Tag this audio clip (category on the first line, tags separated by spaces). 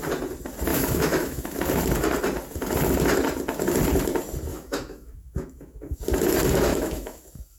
Sound effects > Objects / House appliances
wet wring Phone-recording drench foley mop spin bucket